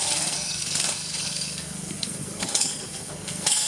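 Construction noise from tramway track works: a pneumatic breaker hammering in rapid strokes for about the first second, over a steady low machinery hum, then scattered knocks.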